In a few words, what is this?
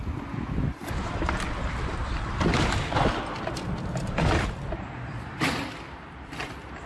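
motorcycle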